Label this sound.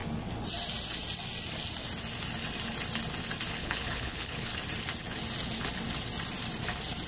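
frying fish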